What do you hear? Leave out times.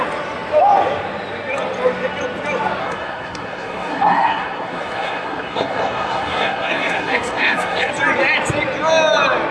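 Ambience of a large wrestling arena: a steady haze of distant, echoing voices from the hall, broken by a few sharp slaps or thuds.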